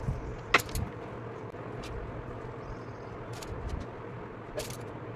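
Wooden ice cream sticks being handled and set down on a tabletop: a few light clicks and taps, the sharpest just under half a second in, over a steady background hum.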